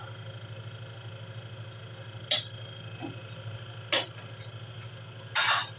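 A metal utensil clinking sharply against an aluminium wok three times, the last the loudest, as ginataang tulingan (fish in coconut milk) is stirred. A low steady hum runs underneath.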